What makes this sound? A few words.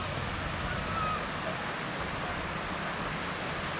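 flowing water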